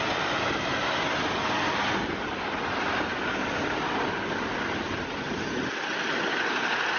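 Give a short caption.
Semi-truck running in a snowstorm, heard as a broad steady rush of engine noise.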